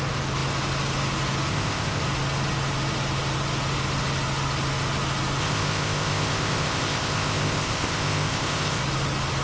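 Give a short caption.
Helicopter engine and rotor running steadily, heard from inside the cabin: a strong, even low hum with a broad hiss over it and no change in pitch.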